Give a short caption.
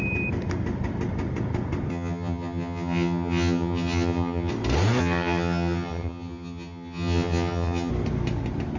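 Suzuki Satria motorcycle engine running at idle.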